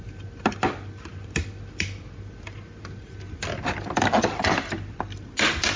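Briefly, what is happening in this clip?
Hollow plastic model airliner and its clear plastic blister tray being handled: scattered clicks, taps and crinkles.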